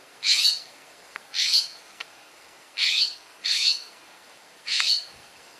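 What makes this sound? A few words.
jay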